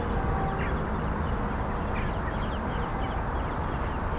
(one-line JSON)
{"title": "Maanstraat, Mechelen, België - Manewater", "date": "2019-01-19 16:40:00", "description": "Church bells and jackdaws", "latitude": "51.04", "longitude": "4.51", "altitude": "4", "timezone": "Europe/Brussels"}